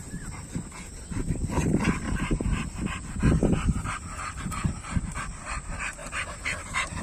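Dogs panting rapidly and rhythmically, winded from play-fighting.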